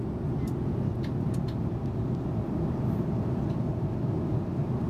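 Steady low rumble of airliner cabin noise in flight, with a few light clicks from the buttons of the in-seat entertainment handset being pressed.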